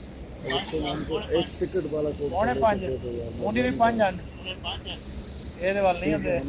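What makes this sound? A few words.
insects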